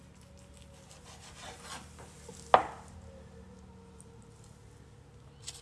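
Knife cutting pieces of cooked salt cod on a cutting board. A soft scraping rub is followed by one sharp knock on the board about two and a half seconds in, and a small click near the end.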